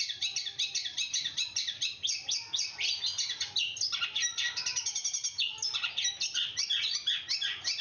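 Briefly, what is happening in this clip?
Long-tailed shrike (cendet) singing loudly.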